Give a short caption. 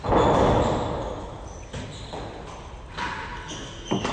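Real tennis rally: sharp knocks of racket on ball and ball off the court's walls and floor, echoing in the enclosed court.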